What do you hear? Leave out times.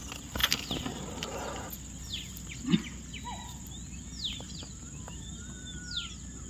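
Outdoor field ambience: many birds chirping in short, quick calls over a steady background hiss, with a constant high-pitched tone and a few sharp clicks.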